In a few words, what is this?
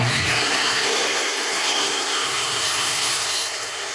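miter saw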